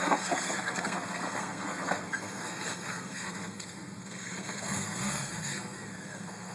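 Jeep Wrangler's engine running at a low, steady drone as it crawls through a muddy gully, with a short rise and fall in revs about five seconds in.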